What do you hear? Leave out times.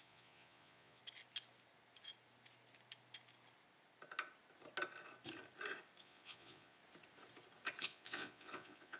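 Steel parts of a Colt Model 1908 Vest Pocket .25 pistol clicking and scraping as the slide and recoil spring are fitted back onto the frame during reassembly. Faint scattered clicks and short metal scrapes, a few sharper clicks standing out.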